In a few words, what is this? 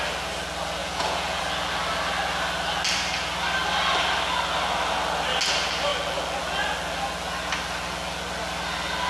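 jai-alai ball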